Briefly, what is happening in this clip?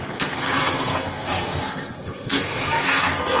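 Chana dal simmering and bubbling in a metal kadhai.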